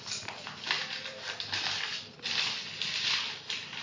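Plastic and paper wrapping rustling and crinkling as a small wrapped packet is handled and unwrapped, in irregular bursts with a louder stretch in the second half.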